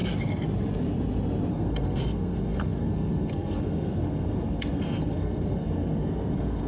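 A knife cutting through cooked leftover liver on a plate: scattered soft clicks as the blade meets the plate, the sharpest about five seconds in, over a steady low hum.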